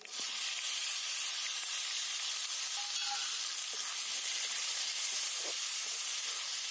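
Chopped onion frying in hot mustard oil in a wok-shaped karai: a loud, steady sizzle that starts suddenly as the onion goes in. A flat metal spatula stirs it.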